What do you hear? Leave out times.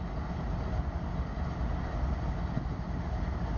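BNSF diesel locomotive's engine running steadily at close range, a loud, even rumble.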